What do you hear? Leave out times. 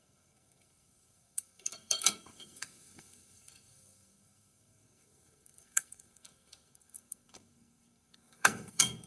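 Metal tools and drum brake parts clinking and knocking as they are handled.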